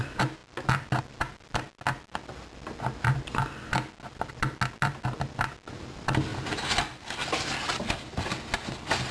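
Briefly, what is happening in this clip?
Thin vacuum-formed plastic sheet of a model building being bent, snapped and worked free along scribed lines: repeated sharp clicks, crackles and scraping strokes that come in bursts.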